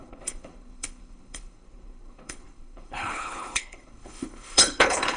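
A cigarette lighter being flicked over and over, a sharp click about every half second. About three seconds in there is a longer rasp, and two louder clicks come about five seconds in.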